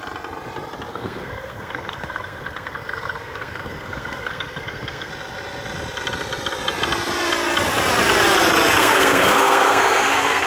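Laser 80 diesel model engine running steadily in a Ben Buckle Falcon model plane in flight. It grows louder past the middle as the plane flies close overhead, and its pitch drops as it passes.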